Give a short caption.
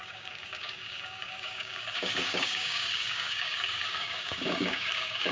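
Raw chicken drumsticks sizzling as they are laid one by one into a wok with a little hot oil.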